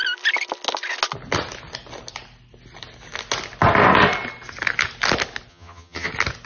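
Clear plastic packaging bag of a replacement RC crawler motor crinkling and rustling as it is handled, with many small crackles and a louder rustle about three and a half seconds in.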